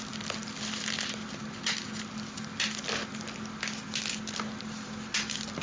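Hands crushing and squeezing hard lumps of gym chalk, a dense, irregular run of sharp crunches and crackles.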